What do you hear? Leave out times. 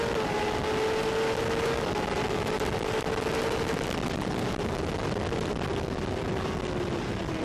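Kawasaki ZX-10R superbike's inline-four engine running at high revs under race conditions, with wind rush over the onboard camera.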